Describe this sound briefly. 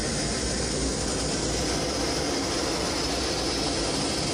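Steady jet aircraft noise on an airport ramp.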